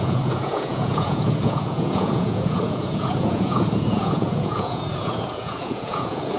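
Steady street traffic rumble, with the slosh and clink of ice being stirred by a steel ladle in a big steel pot of green milk soda.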